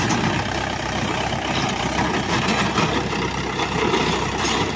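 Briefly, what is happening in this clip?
Mahindra 475 DI tractor's four-cylinder diesel engine running steadily under load while it drives a Shaktiman rotavator tilling dry soil.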